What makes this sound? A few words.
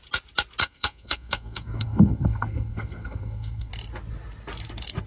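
hand drill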